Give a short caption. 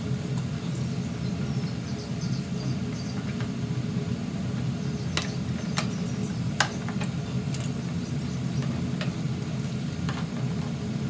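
Scattered small clicks and light taps of pliers and metal parts being handled on a mower engine as its linkage and fuel tank are refitted, over a steady low hum.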